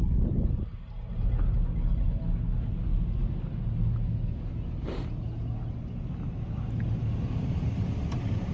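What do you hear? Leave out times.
Hummer H2's V8 engine idling steadily.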